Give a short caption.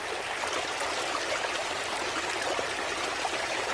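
A small brook splashing and rushing steadily over rocks in a shallow cascade, an even, unbroken water noise with no other sounds.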